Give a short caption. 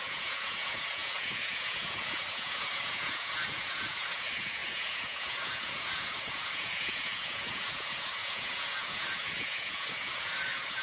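A hand chisel scraping the inside of a wooden bowl in short bursts of rapid rattling ticks with a faint ringing tone.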